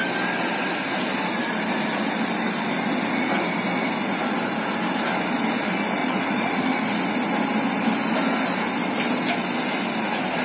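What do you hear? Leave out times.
Heavy diesel engines of a hydraulic excavator and dump truck running steadily under load.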